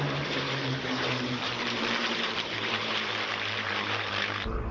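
Four P-51 Mustangs flying past, their Packard Merlin V-12 piston engines giving a steady low tone that drops in pitch about halfway through as they pass. Near the end the sound cuts abruptly to a deeper aircraft rumble.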